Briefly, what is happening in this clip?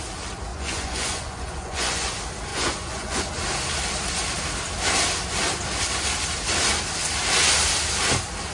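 Dry fallen leaves rustling as a garden fork digs into a leaf pile and stirs and tosses them, in uneven strokes.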